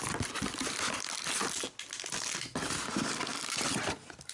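Cardboard box of baseball card packs being opened and handled: the flaps scrape and fold, with crinkling and rustling and small clicks, quieter near the end.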